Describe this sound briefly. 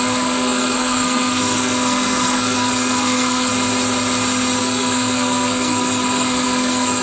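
Small metalworking lathe running steadily with an even motor whine while a cutting tool turns down the outside diameter of a brass chronometer wheel blank.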